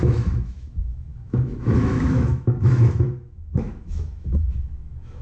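Handling noise of a white PVC pipe fitting being rubbed and scraped close to the microphone: three long scraping stretches in the first three and a half seconds, then a few light knocks.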